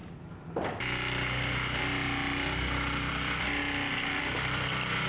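Bosch reciprocating saw starting about half a second in and then running steadily as it cuts, briefly easing off near the end.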